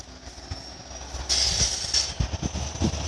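A road vehicle's rumble and tyre hiss, building up from about one and a half seconds in as it draws near, with soft footsteps on grass before it.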